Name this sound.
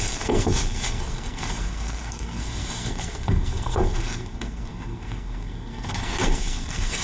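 card box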